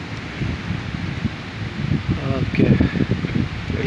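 Rainstorm wind and rain, with gusts buffeting the microphone in irregular rumbling bursts that grow stronger in the second half.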